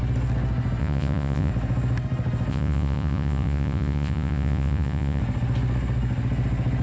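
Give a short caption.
Honda Rebel motorcycle engine idling steadily, close by.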